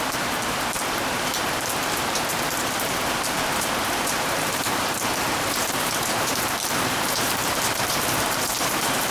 Poznan, balcony - railing bell
rain bouncing of the balcony railing adding subtle bell sounds to the rainstorm noise.